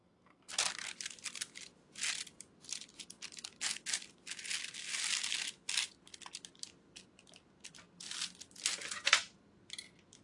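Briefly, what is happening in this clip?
Parchment paper crinkling and rustling in irregular bursts as it is handled over a freshly baked red velvet sponge sheet.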